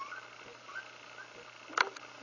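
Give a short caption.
A 16-day-old puppy making a few thin, high squeaks and whimpers that slide up and down in pitch, with several sharp clicks and knocks in between.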